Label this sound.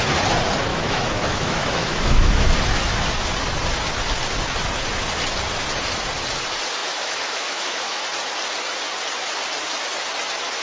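thunderstorm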